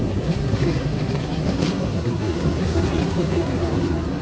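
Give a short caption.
A tram passing close by.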